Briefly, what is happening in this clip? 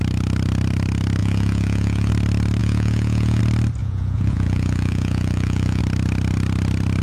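Kawasaki W800 Street's air-cooled 773 cc parallel-twin engine running through its stock exhaust at around 2,000 rpm on the move, a steady low exhaust note.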